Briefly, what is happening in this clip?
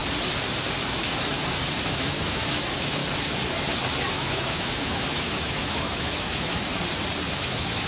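Steady, even hiss of falling water.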